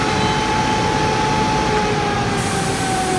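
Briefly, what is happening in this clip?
Taiwan Railway E1000 push-pull express train running along the platform, with the traction motors' whine falling steadily in pitch as it slows over a continuous rumble of wheels.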